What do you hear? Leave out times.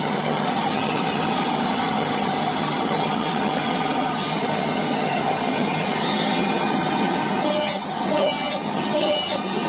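Electric nail drill running with a dust extractor fan, a steady motor whine and hum.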